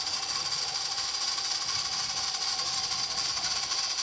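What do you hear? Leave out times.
Live-steam garden-scale locomotive running on its track, giving a steady hiss of steam with no distinct chuff.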